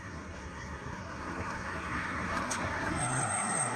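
Road traffic noise from a motor vehicle, an engine rumble with tyre noise that grows louder from about halfway through.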